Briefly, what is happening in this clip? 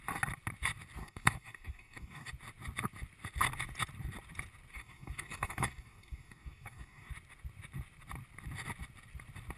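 Mountain bike descending a dirt singletrack, heard through a rider-mounted GoPro: a steady rumble of tyres on dirt and wind on the microphone, with frequent clicks and rattles from the bike over bumps.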